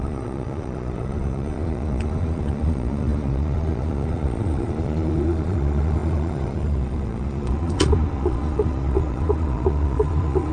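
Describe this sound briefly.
Heavy truck's diesel engine heard from inside the cab, running low and steady as the truck pulls away and moves up through the gears.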